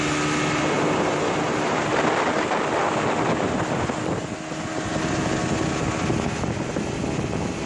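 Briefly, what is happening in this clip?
Speedboat engine running steadily at speed, with a hum whose pitch shifts a little.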